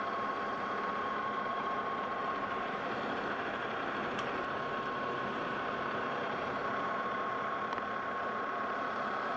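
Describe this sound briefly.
Metal lathe running steadily under a boring cut, a boring bar opening up the bore of the spindle hub; a steady whine sits over the machine's even running noise.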